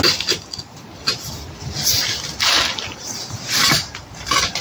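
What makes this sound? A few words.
spade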